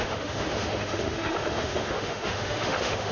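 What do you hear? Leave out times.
Sri Lanka Railways Class M5c diesel locomotive, repowered with a Caterpillar 3516 engine, hauling its train at speed: a steady engine drone with wheels clicking over the rail joints and air rushing past the open window.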